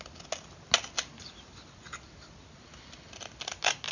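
Craft knife slicing chips off a laminated plywood propeller blank: faint, sharp, crisp cuts, a few spaced out and then a quicker run of them near the end.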